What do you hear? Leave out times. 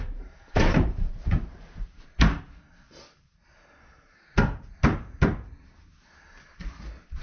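An AdvanTech tongue-and-groove OSB subfloor panel being lowered onto the floor joists and worked into place: irregular heavy wooden thumps and knocks.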